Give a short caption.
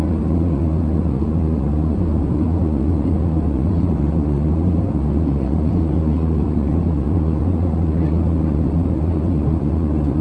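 Steady cabin noise of a Boeing 737-700 climbing after takeoff: the constant drone of its CFM56-7B engines and the airflow past the fuselage, mostly low in pitch with a deep steady hum underneath.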